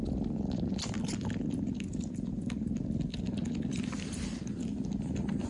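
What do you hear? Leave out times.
Kittens purring steadily, a continuous low rumble, with scattered soft mouth clicks as the tabby kitten suckles and mouths at a finger.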